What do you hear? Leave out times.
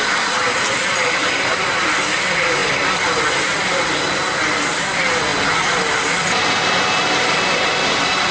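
Orkel MP2000 silage compactor baler running at work, a steady mechanical hum and clatter with several steady whining tones.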